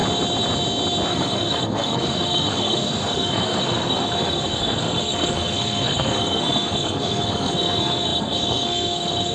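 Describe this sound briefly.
A motorcycle horn sounding almost without let-up over running motorcycle engines and road noise.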